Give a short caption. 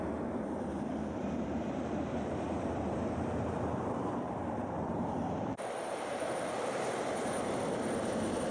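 Heavy trucks with trailers driving on a highway.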